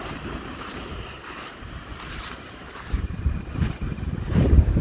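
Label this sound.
wind and surf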